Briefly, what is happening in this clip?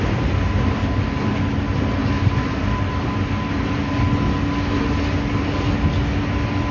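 Tugboat engine running steadily, a low rumble with a steady hum over it, with some wind on the microphone.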